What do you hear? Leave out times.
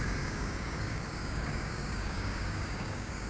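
Steady background noise of a car repair shop, a low rumble and hiss.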